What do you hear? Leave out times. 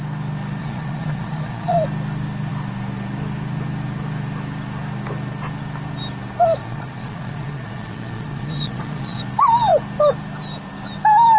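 A dog whining and yipping: a few single short whines.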